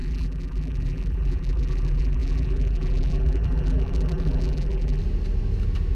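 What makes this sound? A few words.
machinery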